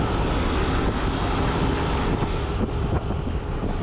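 Wind buffeting the microphone on a moving motorbike, over the steady engine and road noise of the ride.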